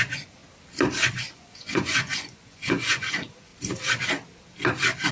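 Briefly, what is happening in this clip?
Kitchen knife cutting cooked ham on a wooden cutting board.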